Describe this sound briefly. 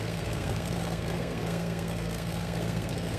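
Diesel engine of a Mercedes-Benz LO 814 Marcopolo Senior bus, heard from the driver's cab while driving slowly.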